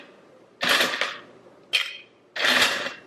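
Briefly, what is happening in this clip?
Ice cubes scooped with a metal scoop and dropped into a stainless steel cocktail shaker, clattering against the metal.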